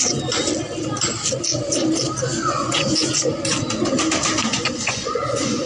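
Domestic pigeons cooing steadily, with many short sharp clicks and rustles from the feathers and hands handling a pigeon, thickest in the middle.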